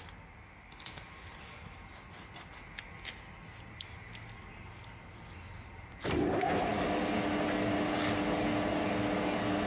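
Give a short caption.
A few sharp tearing clicks of tape being pulled and laid on.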